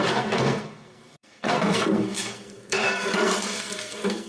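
Metal tongs and the Dreo ChefMaker air fryer's drawer and rack clattering as the cooked shrimp are handled and tipped out, in three separate bursts, each fading away.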